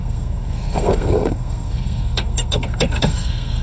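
Aluminium hitch shank shifting in a steel trailer-hitch receiver: a short scrape about a second in, then several light metal clicks and knocks as the hitch is settled and the hitch pin is fitted.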